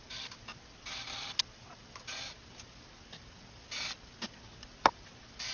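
Hand tools working the oil pan bolts on a Mercedes M102 engine: several short rasping bursts and scattered sharp metallic clicks, the loudest click about four and a half seconds in.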